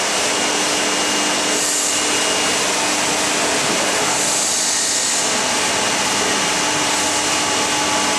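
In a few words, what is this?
heat press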